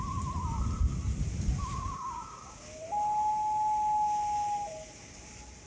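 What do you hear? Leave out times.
A night bird calling.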